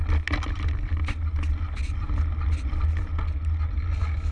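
Mountain bike rolling over a gravel track, its tyres crunching and the bike rattling in short clicks, under heavy wind rumble buffeting the camera's microphone.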